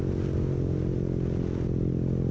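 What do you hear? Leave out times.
Yamaha MT-15's single-cylinder engine through an aftermarket Akrapovic exhaust, running under way as the bike accelerates.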